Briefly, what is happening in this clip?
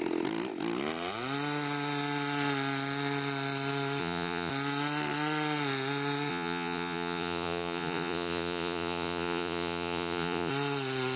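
Stihl 084 two-stroke chainsaw with a 52-inch bar running at full throttle while cutting through a large log. Its engine note sags under load and picks back up several times.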